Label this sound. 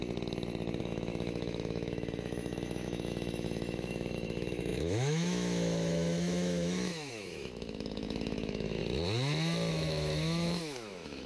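chainsaw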